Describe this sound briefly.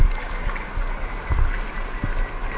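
Moving river water and kayak paddle strokes splashing, with irregular knocks, over a steady low rumble on the microphone.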